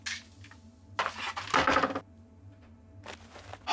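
A plastic toy microscope being set down and handled on a tabletop: a few knocks and clatters, the loudest a little under two seconds in.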